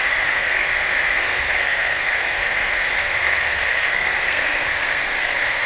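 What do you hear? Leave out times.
Jet engines of a Boeing 737-800 running at taxi power.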